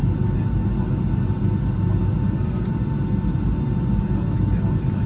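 Boeing 757 jet engines heard from inside the passenger cabin: a steady low rumble with a faint steady whine above it.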